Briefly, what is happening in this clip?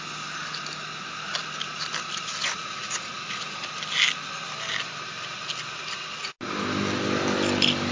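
A steel spoon scraping and clicking against a clay pot as a thick spice paste is mixed: a run of sharp clicks and scrapes.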